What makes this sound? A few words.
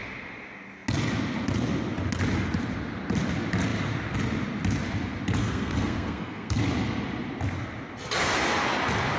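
basketball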